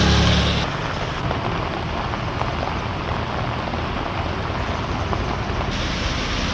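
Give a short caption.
Street sound of road vehicles moving through flooded roads under a steady rush of noise, changing abruptly several times.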